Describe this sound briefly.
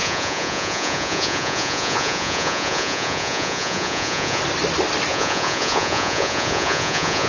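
Steady rain falling on leaves.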